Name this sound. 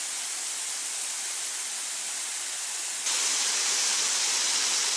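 waterfall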